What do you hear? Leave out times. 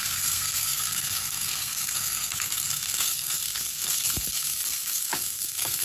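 Ground meat sizzling in hot oil in a nonstick frying pan.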